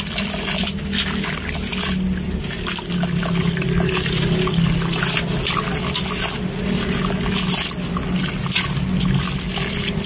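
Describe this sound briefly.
Hands crumbling and squeezing a gritty sand-cement ball over a metal basin of water: a run of dry crunches and crackles as chunks break off, with sloshing and splashing as crumbs and wet pieces drop into the water.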